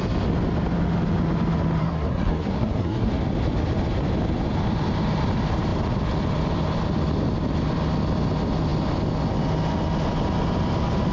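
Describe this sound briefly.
Honda CB1000R inline-four running through a G&G aftermarket exhaust with the baffle in, the bike cruising at steady revs.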